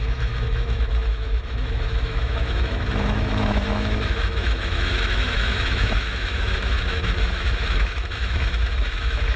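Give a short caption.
Turbocharged Mazda BP 1.8-litre four-cylinder in an Exocet kit car running hard on track, its note rising and falling with throttle and gear changes.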